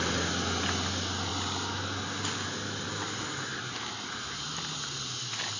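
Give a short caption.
A motor vehicle passing close by on the road.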